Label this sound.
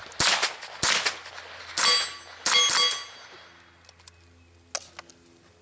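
rifle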